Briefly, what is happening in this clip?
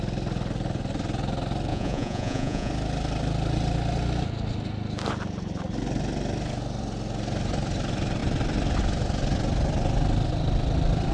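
Go-kart engine running under the driver, its pitch rising and falling as the kart speeds up and slows for corners, over a steady rushing noise.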